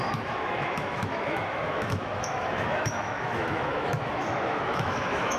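Basketball bouncing on a hardwood gym floor in irregular knocks, with short high squeaks of sneakers on the court, over steady spectator chatter.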